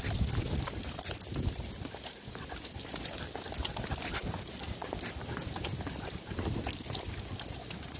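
Footsteps of a person walking with dogs, uneven steps and scattered light clicks over a low rumble.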